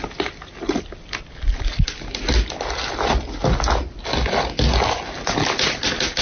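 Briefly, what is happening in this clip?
Crunchy foam-bead slime squeezed, kneaded and stretched by hand: dense, irregular crackling and popping as the beads are pressed, in uneven bursts with brief lulls.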